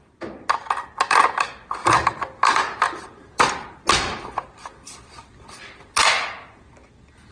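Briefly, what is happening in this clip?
Sharp metallic clacks and clatter of a CETME C rifle's action being worked by hand: the magazine seated.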